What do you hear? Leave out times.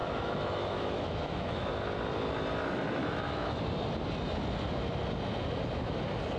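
Yamaha Ténéré 250's single-cylinder four-stroke engine running under way. Its pitch rises and falls again and again as the rider works the throttle and gears.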